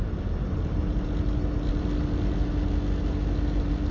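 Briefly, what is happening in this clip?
Steady engine and road noise inside a truck cab at highway speed.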